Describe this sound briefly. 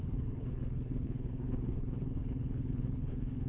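2013 Suzuki Boulevard M90's 1500 cc V-twin running steadily at cruising speed, heard from the rider's seat, its engine note holding an even pitch with no revving.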